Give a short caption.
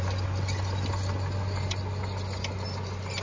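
Heavy earthmoving machine's diesel engine running steadily with a deep, even hum.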